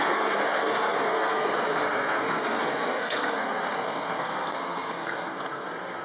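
HO-scale Trix GG1 model locomotive and its freight cars rolling on the layout's track with no sound decoder fitted: a steady rattling patter of small wheels and mechanism on the rails, with light ticks over rail joints and one sharper click about three seconds in. It grows gradually quieter.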